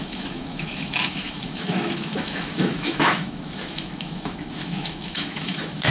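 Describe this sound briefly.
Irregular knocks, clicks and handling noises of a corvina carcass being cut apart on a wooden cutting board with a filleting knife and kitchen scissors.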